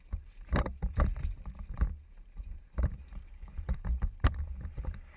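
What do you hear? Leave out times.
Downhill mountain bike descending a rocky dirt track, heard from a helmet-mounted camera: a heavy low rumble with frequent sharp knocks and rattles as the bike hits rocks.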